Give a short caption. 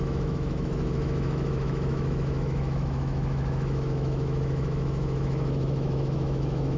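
Robinson R44 helicopter's engine and rotors running steadily, heard from inside the cabin as it hover-taxis low over the ramp. A constant deep hum with a higher steady tone above it.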